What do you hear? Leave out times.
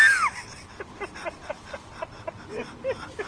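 A man's laughter.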